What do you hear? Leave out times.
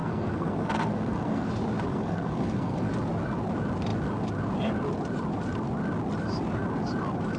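Police cruiser's siren on a fast repeating yelp, heard over loud steady engine and road noise from the car driving at speed.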